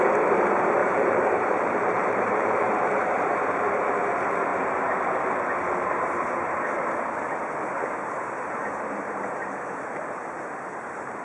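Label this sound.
vehicle engine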